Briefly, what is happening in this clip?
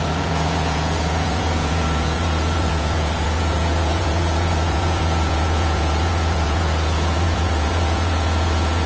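TimberKing 2000 bandsaw sawmill running steadily with a low engine hum as its saw head travels along an eastern red cedar log, cutting a slab.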